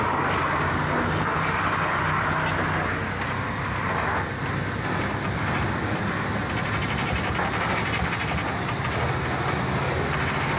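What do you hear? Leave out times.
Truck engine running steadily with road and cab noise, heard from inside the cab while descending a steep gravel road.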